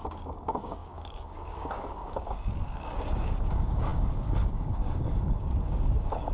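Wind buffeting the microphone of a helmet-mounted action camera on a mountain bike riding a dirt trail. It grows louder about two and a half seconds in as the bike gathers speed, with a few clicks and knocks from the bike and tyres over the ground.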